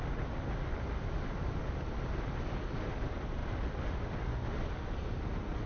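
Motorcycle engine running at a steady cruise, with heavy wind rush over the microphone. A low, steady engine tone grows stronger near the end.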